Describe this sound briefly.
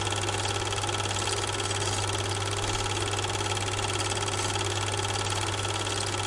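Super 8 film projector running steadily through the transfer. The film itself is silent, so the trains on screen are not heard.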